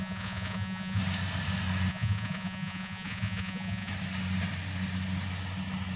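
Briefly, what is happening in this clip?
Kubota combine harvester's diesel engine running steadily as it harvests corn, a constant low drone with a hiss of machinery noise above it.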